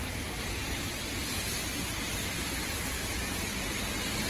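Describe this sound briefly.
Heavy rain falling steadily on wet paving and street, an even hiss.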